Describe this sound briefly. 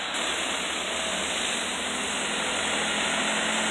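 Road traffic: a steady stream of cars passing on a wet road, engines running and tyres hissing on the wet asphalt.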